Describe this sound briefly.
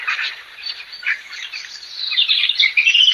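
Birds chirping, calling in quick trills and short phrases that come in bursts with brief pauses between.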